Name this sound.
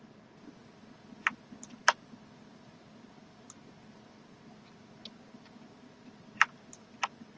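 computer mouse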